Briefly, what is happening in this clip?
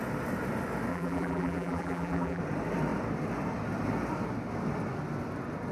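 Diesel engine of an old Sumitomo crawler excavator running under load as the machine digs, swings and dumps soil, with the hydraulics working.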